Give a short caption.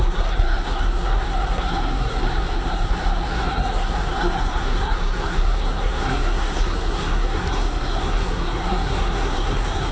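Go-kart engine running at racing speed, its pitch slowly rising and falling as the revs change through the corners, over a steady low rumble.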